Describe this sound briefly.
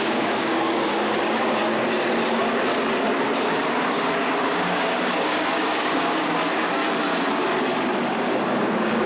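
A field of NASCAR race cars running together at speed, many V8 engines with their notes bending up and down.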